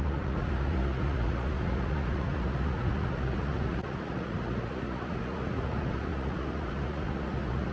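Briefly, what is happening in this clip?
Steady low rumble and hum of ambient noise in a Shonan Monorail station, with no one speaking.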